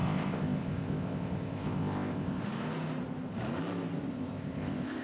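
Tough truck's engine at full throttle, the revs climbing and dropping back again and again as the driver works the throttle through the course.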